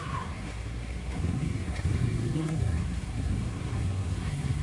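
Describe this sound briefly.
Busy roadside noise of voices and motor vehicles.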